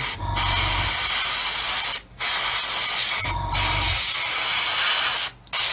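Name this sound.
airbrush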